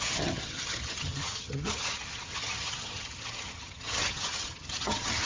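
Tissue paper crinkling and rustling as a hand digs into a small cardboard gift box to unwrap an ornament, in uneven flurries with a sharp click about four and a half seconds in.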